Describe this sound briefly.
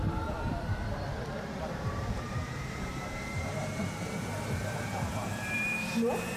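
Scale RC model CH-47 Chinook helicopter spinning up its tandem rotors on the ground: a whine from its rotor drive climbs steadily in pitch, over a low rumble.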